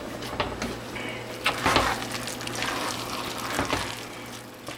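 A spatula stirring and turning thick cooked cornmeal (Jamaican turned cornmeal) in an enamelled cast-iron pot, with irregular scraping strokes against the pot.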